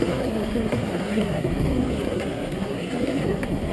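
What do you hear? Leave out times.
Steady rush of river water churning around a rotary screw fish trap.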